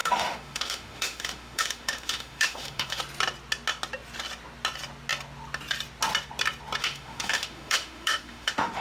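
Blender jar knocking and clinking against a roasting pan as thick blended marinade is shaken and tapped out of it: a string of irregular sharp taps, a few a second, over a steady low hum.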